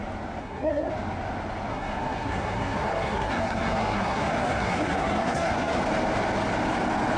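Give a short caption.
BR Class 45 'Peak' diesel locomotive running light.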